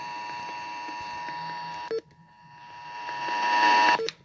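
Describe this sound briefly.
RadioShack NOAA weather radio sounding its alert.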